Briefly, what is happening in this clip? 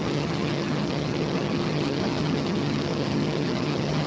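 Rapti River in flood.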